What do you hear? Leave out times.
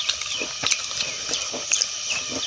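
A person chewing and crunching a rice-and-vegetable meal eaten by hand, picked up close: a run of irregular crisp mouth clicks and small smacks.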